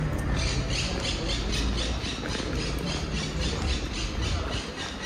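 Pedestrian crossing's audible walk signal: rapid, evenly spaced high chirping pips, about five a second, over low street rumble.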